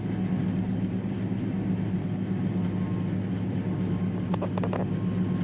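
Self-propelled forage harvester running steadily while chopping corn, a low, even drone. A quick run of a few clicks comes about four seconds in.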